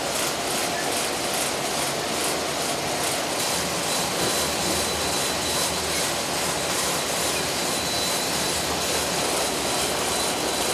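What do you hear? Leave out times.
Oil filter production machinery running: a steady mechanical din with a thin high whine.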